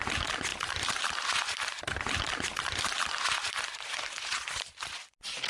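Dense, irregular crackling and crunching, many small clicks in quick succession, with a brief break shortly before the end.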